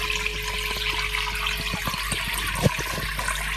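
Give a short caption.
Aquarium water trickling and splashing over a steady hum.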